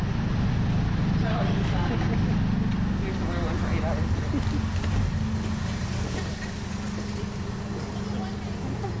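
A loud low rumble and hum that settles into a steadier hum about halfway through, with faint indistinct voices in the first half.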